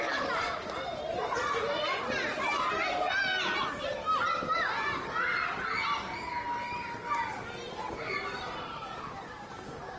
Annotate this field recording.
Children playing in the kindergarten.